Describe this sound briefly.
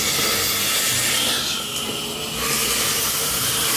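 Smoke bomb hissing steadily as it pours out smoke, starting abruptly.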